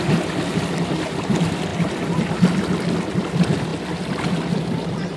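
Motorboat engine running at a steady low towing speed, a constant hum under the rush of churning wake water behind the stern.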